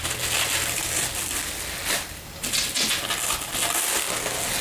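Plastic bubble wrap rustling and crinkling as it is pulled back by hand, in irregular handfuls, with a louder rustle about four seconds in.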